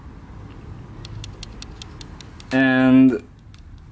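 A run of light, evenly spaced clicks, about five a second, as a bare piston with its rings is turned in the hands, then a man's drawn-out "uhh" hesitation a little under three seconds in.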